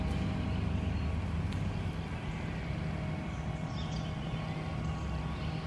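A steady low mechanical hum, like an engine running at a constant speed, under faint outdoor background noise.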